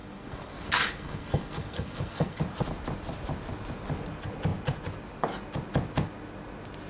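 Chef's knife mincing garlic on a cutting board. A sharp first cut comes about half a second in, then quick taps of the blade on the board, about four a second, stopping a little after five and a half seconds in.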